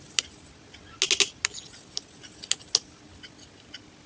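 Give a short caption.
Paintbrush clicking and tapping against a plastic paint palette while mixing paint: a few sharp clicks.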